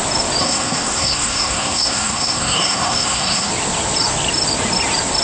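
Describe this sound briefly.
Steady insect chorus.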